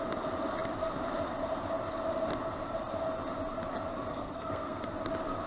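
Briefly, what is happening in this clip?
Steady noise of a bicycle rolling along a dirt path, picked up by a helmet-mounted action camera, with a constant hum running underneath and a few faint ticks.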